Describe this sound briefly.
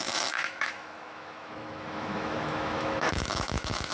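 MIG welding arc crackling and sputtering from a Multipro MIG-MMA/TIG 160 A-SC welder running 0.8 mm solid wire with shielding gas.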